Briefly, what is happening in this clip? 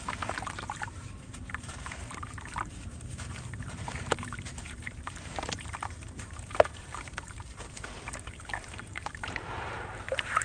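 A wet block of white sand-cement crumbling and grinding in the hands, with gritty crackles and scattered sharp clicks. Water sloshes and pours as the crumbled pieces are swished through a tub of water.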